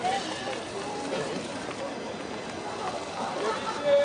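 Voices calling out in short bursts over steady outdoor street noise.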